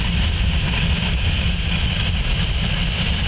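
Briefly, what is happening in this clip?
Freight train of BNSF covered grain hopper cars rolling past, the wheels on the rails making a steady rumble.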